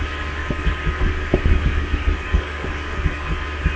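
Steady low electrical hum with a few faint steady higher tones, broken by irregular soft low thumps every fraction of a second.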